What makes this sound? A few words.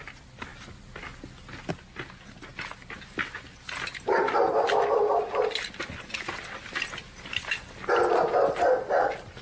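animal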